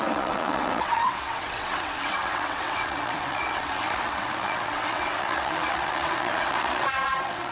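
Continuous vehicle engine noise, with a short horn toot just after seven seconds in.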